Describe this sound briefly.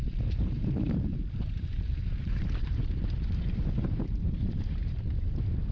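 Wind buffeting the microphone of a helmet-mounted camera on a mountain bike descending dirt singletrack, a loud steady rumble with scattered clicks and knocks from the bike over rough ground.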